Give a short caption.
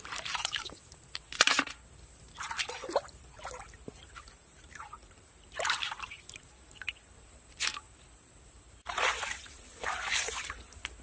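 Wet mud being sloshed and slapped, in irregular short bursts with a few sharper slaps among them.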